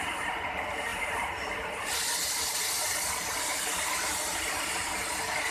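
Lathe running with a combination spade drill cutting into the spinning workpiece, a steady mechanical whirr. A bright hiss joins about one and a half seconds in and holds.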